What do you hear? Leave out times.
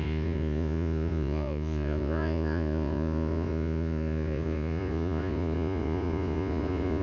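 ATV (four-wheeler) engine running steadily under light throttle while being ridden.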